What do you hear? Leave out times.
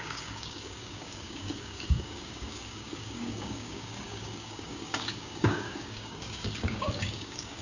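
Bathroom tap running steadily into the sink, with a few light knocks on the counter.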